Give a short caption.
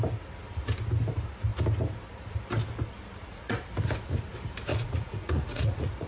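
Chef's knife chopping basil leaves on a wooden cutting board.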